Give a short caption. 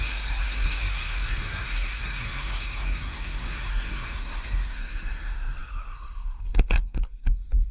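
Wind rushing and buffeting over the camera microphone during a skydive.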